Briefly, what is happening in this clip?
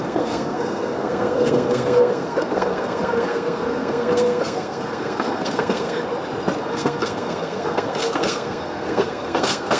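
Early-1900s wooden narrow-gauge carriages of a steam-hauled train rolling along the track, heard from a carriage window: a steady rumble with wheels clicking over rail joints.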